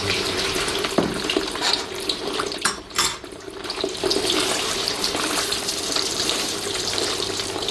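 Sliced lamb sizzling and crackling in a wok of hot oil. The meat is being passed through moderately hot oil that is just showing small bubbles.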